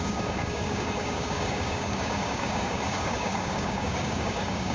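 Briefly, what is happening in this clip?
Express passenger train hauled by an EMD WDP-4 diesel locomotive running through at speed.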